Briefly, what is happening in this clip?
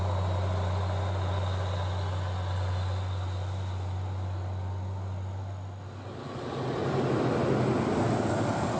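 Diesel dump trucks hauling stone on a long uphill road.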